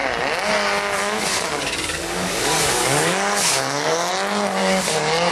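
Car engine revved hard, its pitch rising and falling over and over as the car spins doughnuts, with tyres squealing on the wet tarmac.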